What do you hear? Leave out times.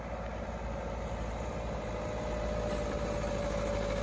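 A car engine approaching, getting steadily louder, with a steady engine whine over a low hum.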